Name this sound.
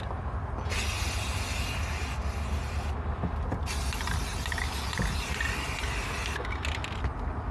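spray can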